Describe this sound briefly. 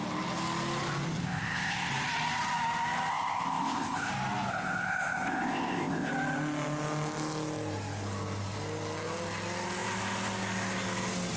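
Honda Civic drift car's engine revving up and down as the car slides through the corners, with its tyres skidding and squealing on the asphalt.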